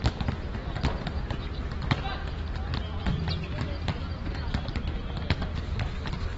Ln., Sec., Zhongshan N. Rd., 淡水區正德里 - Next to the basketball court
Next to the basketball court, Traffic Sound